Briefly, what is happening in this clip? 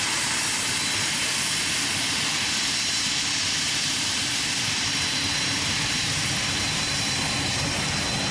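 Business-jet turbofan engines running as the jets taxi.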